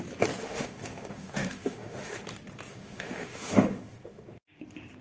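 Hands handling a cardboard shipping box and its packing tape: scattered rustles, scrapes and taps, with one louder knock about three and a half seconds in.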